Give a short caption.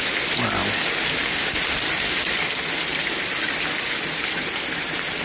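Heavy rain mixed with small hailstones pelting a paved patio, plant pots and foliage.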